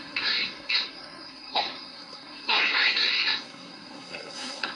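A baby laughing in short bursts, the longest and loudest run of laughter coming about two and a half seconds in.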